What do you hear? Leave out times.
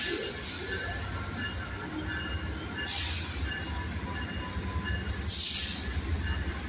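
Amtrak GE Genesis P42DC diesel locomotives idling at the platform.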